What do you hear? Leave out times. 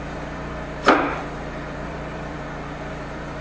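Gasoline engine of a high-pressure drain jetter running steadily.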